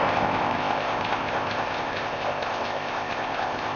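Caterpillar 977K track loader's diesel engine running steadily as the machine backs slowly along the trailer deck.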